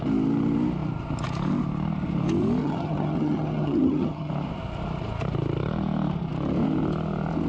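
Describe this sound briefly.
Dirt bike engine running loud and close, revving up and down over and over as the bike is ridden along a rough sandy trail.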